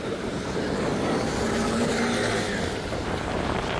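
Street traffic: a motor vehicle's engine passes close by, swelling to its loudest about one and a half seconds in, over a steady hum of traffic, with a short knock near the end.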